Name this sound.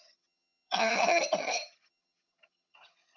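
cough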